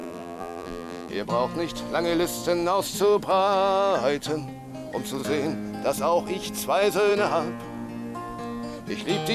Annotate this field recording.
Rede von Andreas Grutzeck, Schatzmeister der CDU Fraktion & Präsident der Bezirksversammlung Hamburg Altona